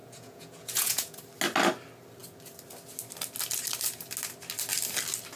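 Foil wrapper of a hockey card pack crinkling and tearing as it is ripped open, then the stack of cards rustling as it is slid out and handled. The rustles come in short irregular bursts, the loudest about one and a half seconds in.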